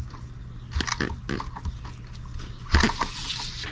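Handling noises on a workbench: a few light clicks and taps as hands move a small brass model engine and tools, with a louder knock about three seconds in, over a faint steady low hum.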